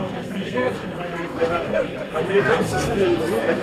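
Chatter of a crowd of people in many overlapping, indistinct conversations in a conference room.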